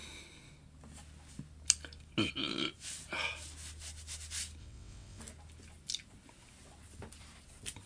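A man's small mouth and throat noises in a silent pause: a few clicks and lip smacks and a brief throaty sound between about one and a half and three and a half seconds in. Under them runs a low steady hum that fades out about five and a half seconds in.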